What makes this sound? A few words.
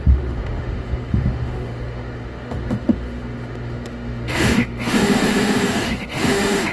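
cordless drill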